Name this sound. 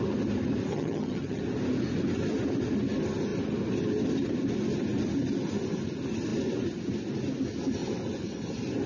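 train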